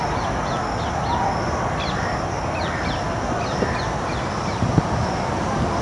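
Birds chirping in short, falling notes, a few each second, over a steady low rumble, with a brief thump about four and a half seconds in.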